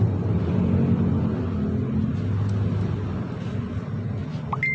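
A vehicle engine runs steadily with a low hum. Near the end, a sharp metal click rings on as one high tone for about a second while a screwdriver works in the AC compressor clutch pulley.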